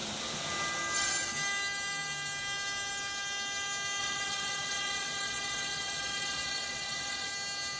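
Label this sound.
CNC router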